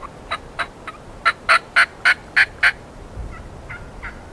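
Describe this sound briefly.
Wild turkey yelping.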